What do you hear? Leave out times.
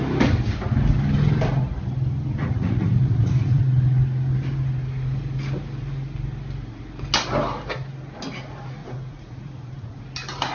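Metal ladle scraping a foil roasting tray and stirring turkey in a stainless steel pan, with sharp metal clanks.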